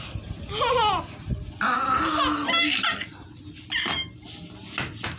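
A baby squealing and laughing in high-pitched cries, followed by a quick run of sharp clicks in the last couple of seconds.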